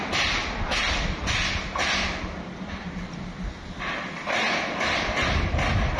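Footsteps crunching on loose stony ground, about two steps a second, with a pause of about two seconds midway.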